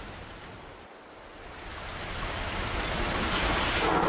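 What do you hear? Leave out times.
Heavy, steady downpour of rain with low rumbles of thunder.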